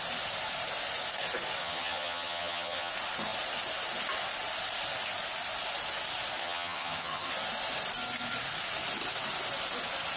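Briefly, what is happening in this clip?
Potatoes and sliced onions frying in hot mustard oil, a steady sizzle, with a metal spatula clinking against the pan a few times as they are stirred.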